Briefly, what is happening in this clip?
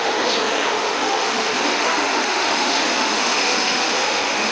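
Car running and driving off after being started.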